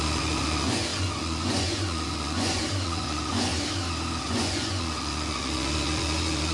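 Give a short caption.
Yamaha FJ-09's 847 cc inline three-cylinder engine cranked and started.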